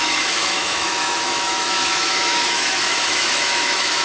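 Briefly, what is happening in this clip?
iRobot Roomba robot vacuum running across a tiled floor: a steady motor-and-brush whir with a thin, high whine on top.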